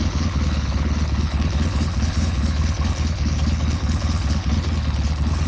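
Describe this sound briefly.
SMC Quadzilla CBT-250 quad's 250 cc engine idling steadily, with a dense, even low pulsing and a light mechanical clatter.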